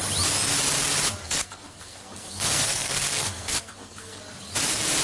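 Vertical form-fill-seal packaging machine cycling over a steady running hum: a hiss lasting about a second, then a sharp clack, three times at about two-second intervals.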